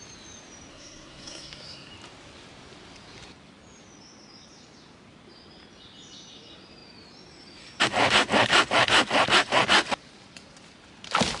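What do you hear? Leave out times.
Birds whistling over light rustles and snaps of footsteps in leaf litter.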